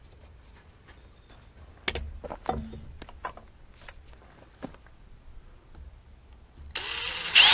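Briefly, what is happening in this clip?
Electric drill boring a hole into a thick wooden board in two runs.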